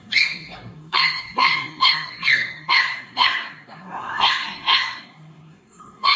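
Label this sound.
dog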